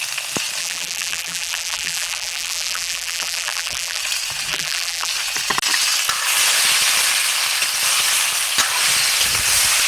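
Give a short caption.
Chicken pieces sizzling in hot oil in a steel karahi, with a metal ladle scraping and knocking against the pan as it is stirred.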